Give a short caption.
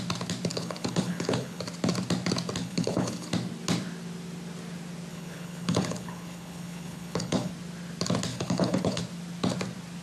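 Fingers typing on a Touchfire silicone keyboard overlay on an iPad mini's touchscreen: quick, faint taps in bursts, with short pauses between words and phrases.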